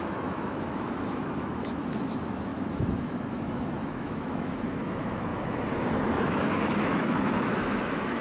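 A small songbird singing phrases of five or six short, high, rising notes, repeated several times. Beneath it runs a steady rushing background noise that swells between about five and a half and seven and a half seconds in.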